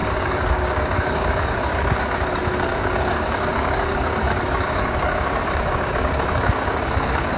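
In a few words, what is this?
truck engine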